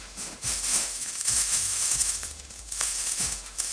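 Clear plastic bags and wrapping crinkling and rustling unevenly as packed items are pulled out and handled.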